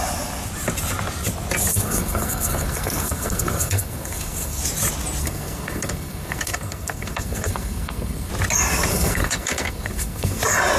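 Irregular small metallic clicks and clinks of wires being bent and fed into the terminals of a sheet-metal AC disconnect box, with a brief rustling burst about ten and a half seconds in.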